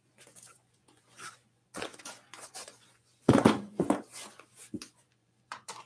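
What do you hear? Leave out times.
An e-bike fender being handled and fitted over the front wheel: scattered knocks, scrapes and rustles as it is moved against the bike.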